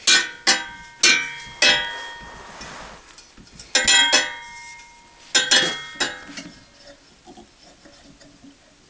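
Polished stainless steel rear exhaust section clinking and ringing against the exhaust pipe and hangers as it is worked into place by hand. There are several sharp metallic knocks, each with a short ring; the loudest pair comes about halfway through, then only faint small taps for the last few seconds.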